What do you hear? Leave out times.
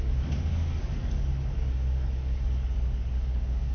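1958 Ford F100 panel truck's engine running with a steady low rumble, its pitch shifting a few times.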